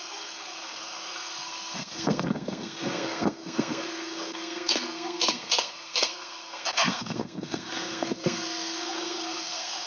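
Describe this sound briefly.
Pneumatic brad nailer firing nails into pine, sharp shots in clusters of a few at a time, over a steady low hum.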